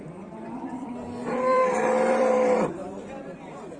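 A calf mooing: one long call held on a steady pitch, loudest for about a second and a half in the middle before breaking off.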